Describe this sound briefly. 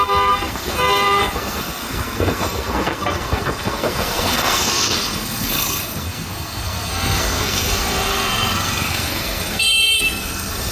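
Street traffic: a steady low rumble of vehicle engines.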